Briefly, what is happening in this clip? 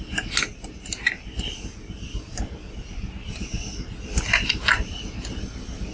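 Computer mouse clicking in short, irregularly spaced clicks while brush strokes are dragged out in a drawing program, over a faint low hum.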